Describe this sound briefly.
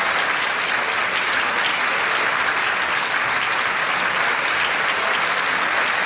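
A concert audience applauding steadily after a live piano encore.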